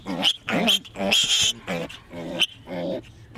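A piglet being held in a man's arms squealing and grunting in a rapid run of short, loud calls, about three a second, some low and some shrill.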